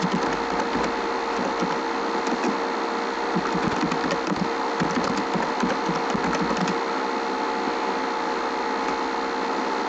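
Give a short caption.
Computer keyboard typing in irregular runs of keystrokes over a faint steady hum.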